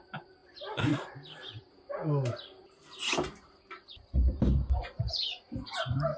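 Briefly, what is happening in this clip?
Scattered knocks and clatter from boards being fitted under the roof eaves.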